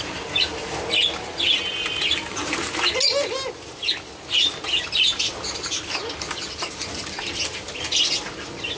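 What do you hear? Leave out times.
Caged ringneck doves pecking grain from plastic seed dishes: a steady run of irregular clicks and rattles of seed, with an occasional short bird chirp.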